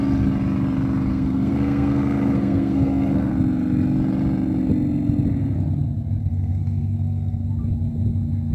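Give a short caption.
Jet boat engine running at speed as the boat passes on the river.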